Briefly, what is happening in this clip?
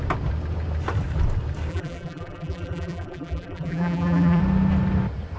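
Sailboat's diesel engine idling with a steady low hum.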